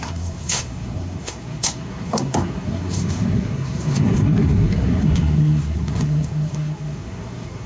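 Masking tape being handled on a canvas: a few soft clicks and rustles in the first three seconds as tape is pulled from the roll and pressed down, over a low steady hum.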